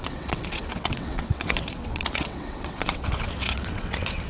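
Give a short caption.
Footsteps on a concrete sidewalk with light clicks and taps from handling a phone, over a steady low rumble of wind on the phone's microphone.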